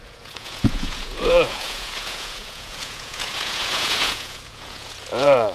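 Leafy tree branch being pulled down and shaken, its leaves rustling and swishing, with a single thump about half a second in. Short voiced sounds come just after the thump and again near the end.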